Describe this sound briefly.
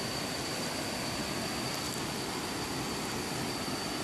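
A rain-swollen, muddy waterfall and its rapids rushing steadily. The fast, heavy flow comes from fresh rainwater running off the forest.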